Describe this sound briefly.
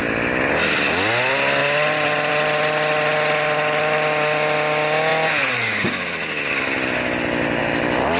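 Weed eater engine driving a pole-saw branch-cutter attachment.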